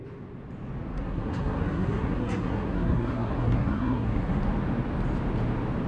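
Steady background rumble and hiss, like distant traffic, swelling over the first second or two and then holding level, with a couple of faint ticks.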